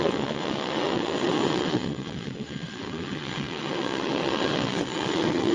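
Embraer Legacy 600 business jet on final approach, its twin rear-mounted Rolls-Royce AE3007 turbofans giving a steady jet roar. The roar dips for about a second a little after one and a half seconds in, then builds again.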